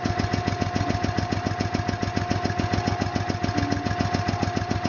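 Small OHV single-cylinder petrol engine being cranked over, turning at an even pace of about seven or eight beats a second, with a steady whine over it. It is running on 70% isopropyl alcohol and does not catch: the alcohol is drawn into the engine but will not fire.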